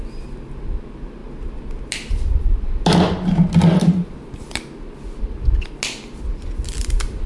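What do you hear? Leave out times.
Small handling noises at a drawing desk: scattered sharp clicks and taps with brief scratchy rustles of paper and art supplies.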